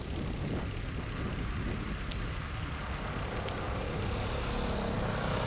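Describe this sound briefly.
City street traffic: a steady rumble of cars and other motor vehicles passing.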